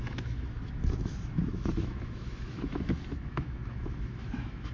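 Scattered light plastic clicks and knocks as a Daihatsu Move Custom's glovebox is handled and fitted back into the dashboard, over a steady low hum.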